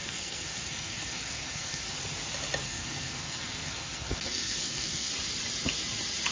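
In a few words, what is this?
sizzling meat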